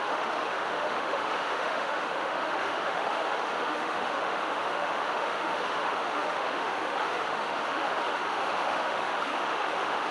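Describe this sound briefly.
Steady rush of creek water running over rocks.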